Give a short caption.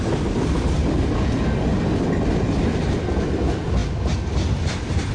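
Freight train cars rolling past close by at speed: a loud, steady rumble with the clickety-clack of wheels over the rail joints.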